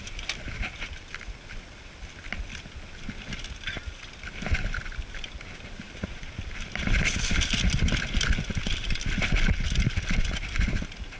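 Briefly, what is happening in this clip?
Mountain bike descending a dirt forest trail: tyres rolling over dirt and roots, with frequent sharp knocks and rattles from the bike over bumps.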